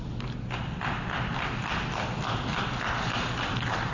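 Sparse applause: a few people clapping, with the single claps distinct and coming irregularly, several a second.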